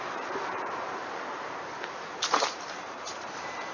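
A steady background hiss, with a brief scraping rustle a little past halfway that is the loudest sound, and a few faint ticks.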